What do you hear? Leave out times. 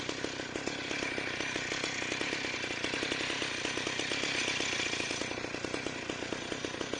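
Mitsubishi T140 two-stroke brush-cutter engine driving a motorised bicycle.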